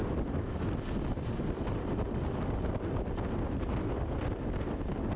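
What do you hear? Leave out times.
Steady wind rush on the microphone of a motorcycle riding at speed, with the vehicle's running and road noise underneath.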